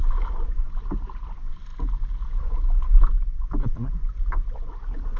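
Water lapping and splashing against the hull of a small outrigger canoe as a gill net is hauled in by hand over the side, with irregular light splashes and knocks and a steady low rumble underneath.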